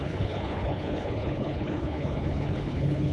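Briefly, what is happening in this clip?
WAG-5P electric locomotive and its passenger coaches rolling slowly past at close range as the train pulls into the platform: a steady mechanical hum over the rumble of wheels on the rails.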